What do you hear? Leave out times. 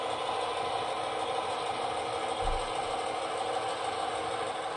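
Sound-equipped HO-scale model diesel locomotive running with its train: a steady diesel engine sound from the locomotive's speaker.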